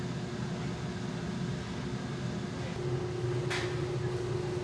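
Steady hum of kitchen machinery with a constant low tone. About three and a half seconds in there is one brief soft rustle, which matches marinated pork being pressed into flour in a steel bowl.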